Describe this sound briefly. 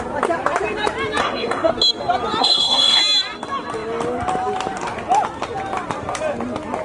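Children and adults shouting and chattering at a youth football match, with a referee's whistle.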